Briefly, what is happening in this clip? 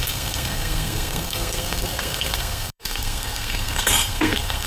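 Mutton pieces sizzling and crackling in a nonstick frying pan as a wooden spatula stirs them.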